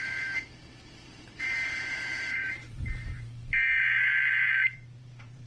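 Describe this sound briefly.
Emergency Alert System tones from a radio.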